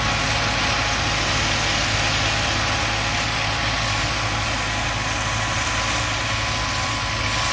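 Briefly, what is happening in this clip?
New Holland 5620 tractor's engine running steadily under load while powering a rotary mulcher through dry crop stubble. The mulcher adds a constant rushing noise.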